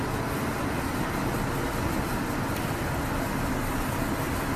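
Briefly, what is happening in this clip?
Steady rumble of an Amtrak passenger car rolling along the rails, heard from inside the rear car.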